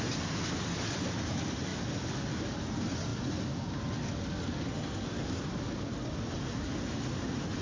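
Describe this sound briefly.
Family roller coaster train running along its steel track, heard from on board: a steady low rumble of the wheels and cars.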